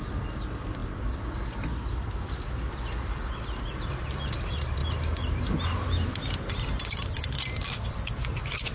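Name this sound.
climbing gear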